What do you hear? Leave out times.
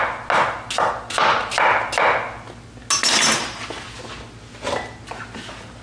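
Chef's knife slicing peeled apples on a wooden cutting board.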